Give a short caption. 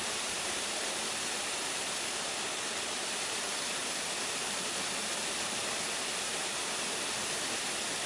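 Small waterfall pouring down a rock face and splashing into a pool: a steady, even hiss of falling water that doesn't change.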